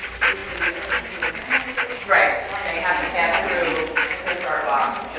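Dog panting quickly and close to the microphone, about four breaths a second, in the first half, followed by wavering voice-like sounds.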